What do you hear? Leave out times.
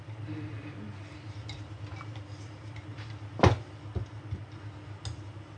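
Wooden rolling pin working pizza dough on a silicone pastry mat: soft rolling with scattered knocks and clicks of the pin and hands on the work surface.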